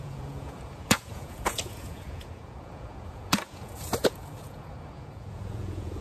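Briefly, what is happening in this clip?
Sabre cutting water-filled plastic bottles in a series of test cuts.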